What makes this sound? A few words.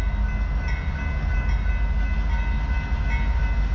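freight train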